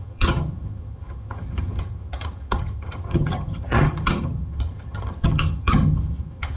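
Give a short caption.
Flat-blade screwdriver levering at the chrome headlight trim ring of a Rover P5B: scattered metal clicks and short scrapes as the blade works round the ring to prise it off.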